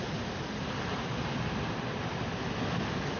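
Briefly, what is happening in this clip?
Ocean surf breaking and washing over a rocky, sandy shore.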